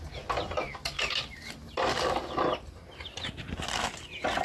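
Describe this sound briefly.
Hens clucking on and off, mixed with the dry crackle and rustle of thin flatbread sheets being handled and stacked.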